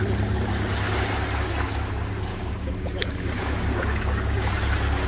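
Small waves lapping on a lake shore, with a steady low rumble of wind on the microphone.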